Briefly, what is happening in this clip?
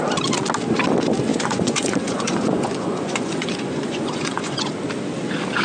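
A car-side camping awning being taken down by hand: nylon fabric rustling, with scattered clicks and knocks from its poles and steps on gravel.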